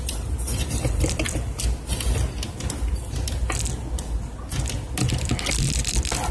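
Plastic parts of a transforming robot action figure being handled and folded: faint clicks and rubs, with a cluster of louder clicks about four and a half to six seconds in and another near the end.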